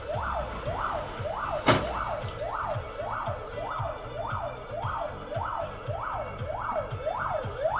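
Emergency vehicle siren in a fast yelp, its pitch sweeping up and down about twice a second, with a single sharp click about one and a half seconds in; near the end the siren winds down in one falling glide.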